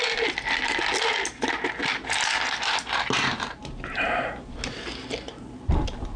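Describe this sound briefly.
Handling of supplement pill bottles: pills rattling and plastic clicking.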